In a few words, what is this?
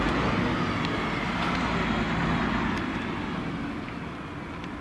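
fire engine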